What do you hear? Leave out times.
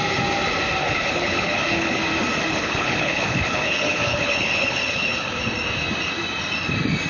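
Korail Line 1 'Cube' electric multiple unit entering a station and rolling past: a steady rumble of wheels on rail with rail-joint clatter. An electric whine falls slowly in pitch as the train brakes.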